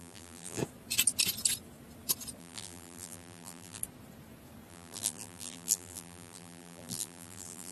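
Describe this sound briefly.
Soft, sparse clicks and rattles of plastic Lego bricks being handled and snapped together.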